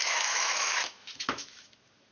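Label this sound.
salt mill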